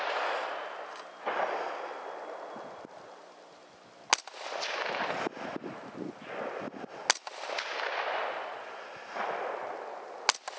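Four shots from a .300 Blackout rifle: the first at the start, then about 4, 7 and 10 seconds in. Each sharp report is followed by a long echo that fades over two to three seconds.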